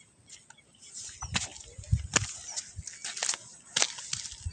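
Footsteps in sandals on bare rock with a plastic bag crinkling: an irregular string of light slaps and rustles.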